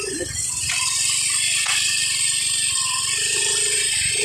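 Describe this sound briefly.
Motorcycle being ridden along a road, its engine running under wind rushing over the phone microphone.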